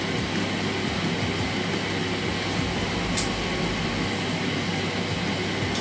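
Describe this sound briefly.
Electric air fryer running at 180 °C, its fan giving a steady whirring hum.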